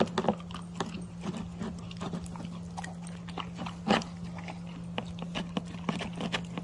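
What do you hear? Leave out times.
Golden retriever puppy eating soft sardine pieces from a plastic plate: wet chewing, licking and lip-smacking, many quick irregular smacks and clicks. A steady low hum runs underneath.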